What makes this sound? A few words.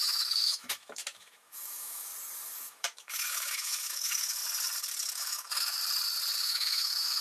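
brush scrubbing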